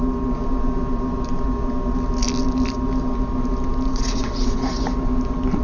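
A steady low electrical hum, with a few faint brief handling noises about two and a half and four seconds in.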